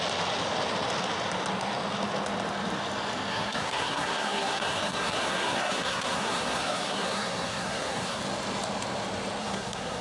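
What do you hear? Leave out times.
OO gauge model train running along the track: a steady rolling noise with wheels clicking over rail joints, slowly fading as the freight wagons pass.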